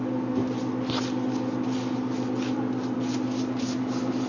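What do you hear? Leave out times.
A machine running with a steady hum.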